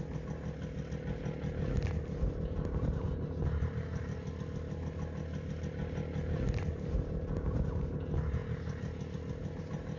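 1980 DEMM Scout moped's small two-stroke single-cylinder engine running steadily on its stand, with a few slight swells in engine speed.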